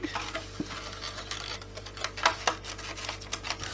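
Hard plastic parts of a Dyson DC25 vacuum cleaner being worked by hand, rustling and scraping with a handful of sharp separate clicks, as the hose and its plastic tabs are pushed and levered against the body.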